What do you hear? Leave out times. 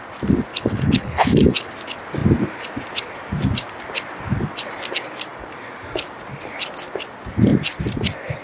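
Footsteps on a concrete sidewalk: a continual run of small gritty clicks and scuffs, with scattered dull low thumps.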